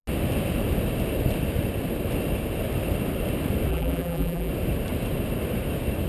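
Steady low wind rumble on the microphone of a camera riding on a bicycle. It cuts in abruptly just after the start and cuts off abruptly near the end.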